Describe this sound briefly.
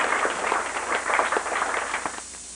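Clattering, ringing sound of a live punk band in a small hall, thinning out.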